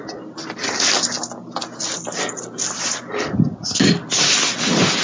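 Rustling and light clattering of household things being picked up and moved around while tidying a room, with one sharp knock about four seconds in.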